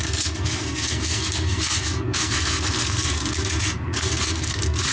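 Aluminium foil crinkling and crackling as a sheet is spread and pressed down over a glass baking dish, in a quick irregular run of crackles, with a low steady hum underneath.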